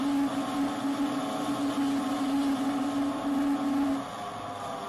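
Ultron electric scooter's hub motors whining at one steady pitch during a full-throttle race run, over heavy wind rush on the microphone. The whine cuts off about four seconds in and the overall noise drops.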